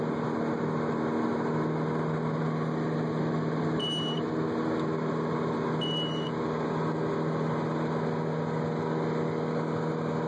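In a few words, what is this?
airplane engine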